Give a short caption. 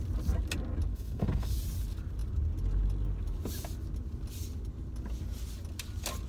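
Low rumble of a car's engine and tyres heard from inside the cabin while driving slowly, with scattered small clicks and knocks.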